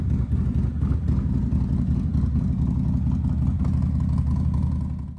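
Harley-Davidson Fat Bob's V-twin engine idling steadily with a deep, low exhaust note, fading out near the end.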